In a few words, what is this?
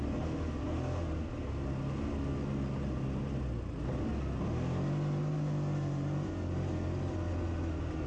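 UTV engine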